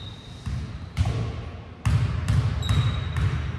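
Basketballs bouncing on a hardwood gym floor: several irregular, sharp bounces that echo through the large hall, with a couple of short high squeaks.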